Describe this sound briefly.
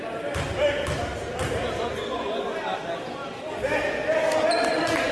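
A basketball bouncing a few times on a hardwood gym floor, sharp knocks that echo in the hall, over the murmur of people talking.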